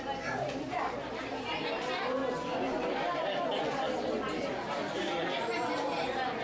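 Indistinct chatter of many people talking over one another in a large room, with no single voice standing out.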